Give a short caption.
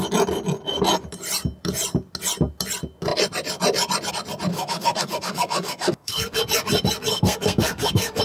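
Round hand file rasping over cast-iron bench vise parts in rapid back-and-forth strokes.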